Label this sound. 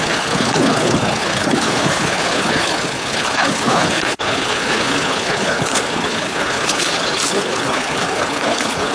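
voices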